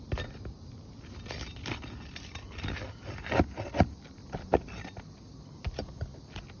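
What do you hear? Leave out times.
Flat metal pry bar scraping and clicking under asphalt roof shingles as a shingle is worked loose and lifted, in irregular sharp taps and scrapes, a few louder than the rest.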